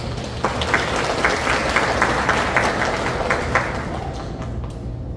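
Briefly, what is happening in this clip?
Audience applauding.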